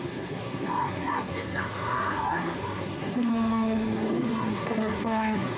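Steady rush of river water pouring over a low weir, with voices of passers-by over it. A louder, steady held tone with overtones sounds in the second half.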